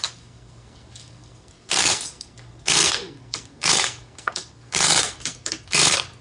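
Umarex Steel Force CO2 BB rifle firing in six-round burst mode. There are five loud bursts of shots about a second apart, starting about one and a half seconds in, with fainter clicks between them.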